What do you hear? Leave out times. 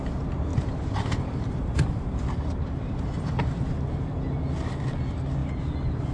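A steady low mechanical hum throughout, with scattered clicks and knocks as a small Tohatsu outboard motor is handled and fitted onto an inflatable boat's wooden transom.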